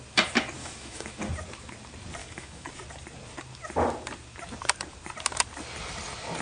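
A litter of two-week-old golden retriever puppies nursing: scattered sharp sucking and smacking clicks, with a short grunt about three and a half seconds in.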